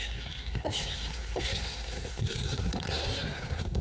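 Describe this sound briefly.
Small plastic toy monster truck rolling and tumbling down a skatepark ramp.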